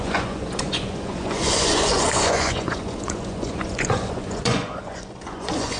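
Close-up eating of Chapagetti black-bean instant noodles: wet chewing and a loud noodle slurp lasting about a second around one and a half seconds in, among scattered clicks of metal tongs and chopsticks against the dishes, with one sharp click near the end.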